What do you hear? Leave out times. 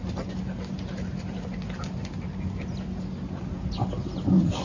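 Jindo dogs playing together: panting and scuffling, with a few short louder sounds from them now and then.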